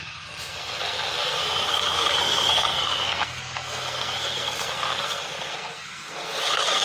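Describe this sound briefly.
Plastic toy bus pushed by hand along a concrete ledge, its plastic wheels rolling with a continuous scraping rattle that swells and drops several times.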